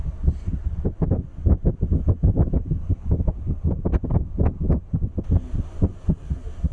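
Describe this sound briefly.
Wind buffeting the microphone from a moving vehicle: a loud, low rumble broken by irregular thumps.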